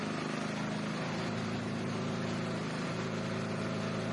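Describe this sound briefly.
Multi-purpose chopper-shredder-grinder machine running steadily, a constant engine-like drone that holds the same pitch throughout.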